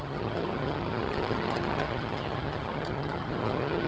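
City street ambience: a steady hum of road traffic with faint voices in the background.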